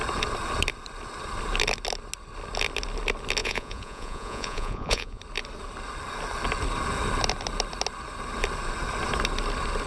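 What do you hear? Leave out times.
Mountain bike rolling fast over a rough dirt trail, heard from a camera on the bike or rider: a steady rumble of knobby tyres and wind on the microphone, broken by frequent knocks and rattles as the bike hits bumps.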